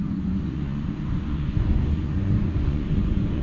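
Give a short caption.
Wind buffeting the microphone outdoors, a steady low rumble with a faint even hum underneath.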